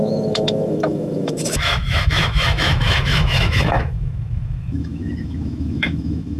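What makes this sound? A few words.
hand saw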